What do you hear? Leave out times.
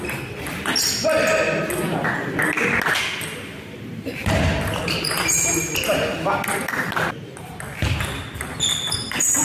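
Table tennis play in a large sports hall: the ball clicks off rackets and table in several rallies separated by short pauses, with voices of players and spectators.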